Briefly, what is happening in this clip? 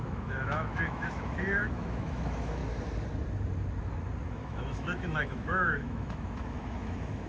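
City road traffic: a steady low rumble of passing vehicles.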